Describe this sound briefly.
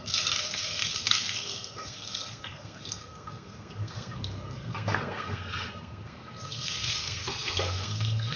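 Water poured from a plastic dipper over a person's head and body, splashing onto a wet concrete floor.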